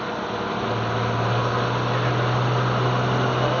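Single-turbo Caterpillar diesel in a modified semi pulling truck running at the start line. Its note steps up a little about a second in and then holds steady while the sound slowly grows louder.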